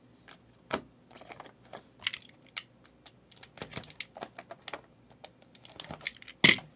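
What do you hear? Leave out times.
Light clicks, taps and clatter of sports cards in plastic holders and cardboard card boxes being handled on a table.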